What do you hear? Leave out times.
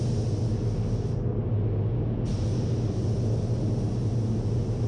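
Paint spray booth ventilation running: a steady, loud rush of moving air with a low hum underneath.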